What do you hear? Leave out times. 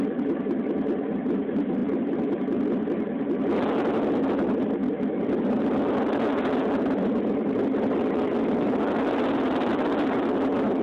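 Dodge R/T's 360 V8 running steadily, heard from underneath the vehicle.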